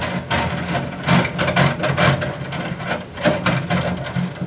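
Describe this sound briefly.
Romex cable being worked through a cable connector into a metal sub-panel.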